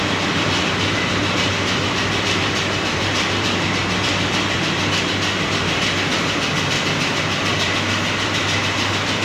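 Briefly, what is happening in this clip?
A ship's engine room machinery, with its generators and compressors running, makes a loud, steady din with a constant low hum.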